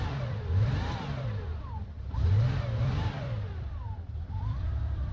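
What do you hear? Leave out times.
Porsche 911 SC's air-cooled 3.0-litre flat-six with CIS fuel injection idling steadily, warmed up and settled at about 900 rpm.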